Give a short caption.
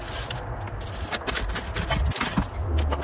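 Hobby-knife blade scraping blistered paint from the back of a glass amplifier front panel: faint, irregular ticks and short scratches of metal on glass, with denser runs of scraping now and then.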